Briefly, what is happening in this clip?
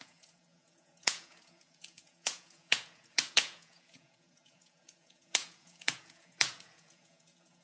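Logs burning in a fireplace, crackling with irregular sharp pops and snaps, some much louder than others.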